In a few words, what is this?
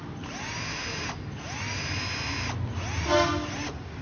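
cordless drill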